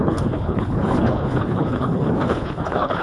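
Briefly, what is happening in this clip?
Mountain bike rolling fast down a rocky dirt singletrack, heard from a body-mounted action camera. Wind buffets the microphone over the tyres' rumble on dirt and the bike's rattles and knocks over rocks.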